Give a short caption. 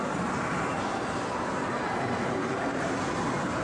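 Steady, loud rumbling noise with a faint, steady high tone on top, unchanging throughout.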